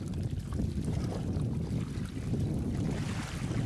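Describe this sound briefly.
Steady rush of water pouring through a woven bamboo basket trap packed with puti fish, with wind rumbling on the microphone.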